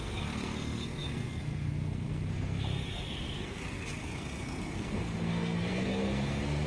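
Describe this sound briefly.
Busy road traffic.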